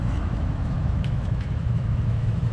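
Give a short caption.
Steady low rumble of city road traffic, with no single vehicle standing out.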